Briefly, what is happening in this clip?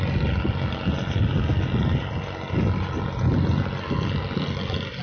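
Boat engine running steadily under way, with gusts of wind buffeting the microphone.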